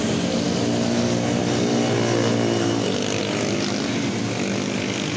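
A motor vehicle's engine running steadily, its pitch drifting only slightly.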